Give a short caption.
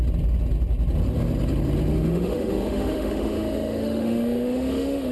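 1972 Dodge Dart drag car's engine, heard from inside the cabin. A loud low rumble at idle.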